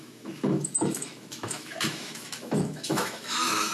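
Great Dane making a series of short, low vocal sounds at the bathtub's edge, about six in irregular succession, the loudest near the middle.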